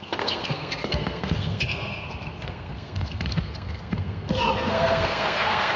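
A tennis rally on an indoor hard court: a run of sharp ball strikes and bounces with short high shoe squeaks. Near the end, crowd applause breaks out.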